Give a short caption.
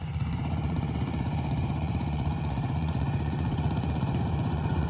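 Small single-cylinder engine of a kuliglig hand tractor running steadily.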